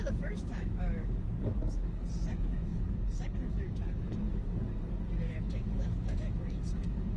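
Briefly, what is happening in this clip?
Steady low rumble of a car's engine and tyres heard from inside the cabin while driving, with voices talking over it now and then.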